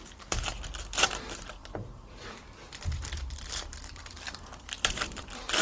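Foil wrapper of a Bowman Draft Jumbo card pack being torn open and crinkled in a series of irregular crackling bursts, the loudest about half a second in and near the end, with a few soft thumps of handling on the table.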